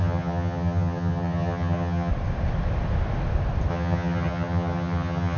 Chapel Fields, Helperthorpe, Malton, UK - inside poly tunnel ... outside approaching storm ...
inside poly tunnel ... outside approaching storm ... lavalier mics clipped to sandwich box ...
3 March 2019, 21:00